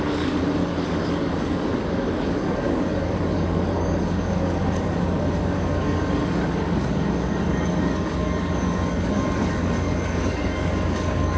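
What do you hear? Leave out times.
Railroad locomotive running steadily.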